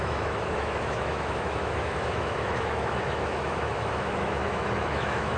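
GWR Class 150 diesel multiple unit pulling away, its underfloor diesel engines running under a steady, even rumble.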